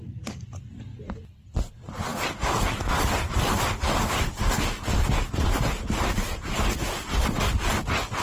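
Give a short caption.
A cloth rubbing cream into a Citroën 2CV's black soft-top roof.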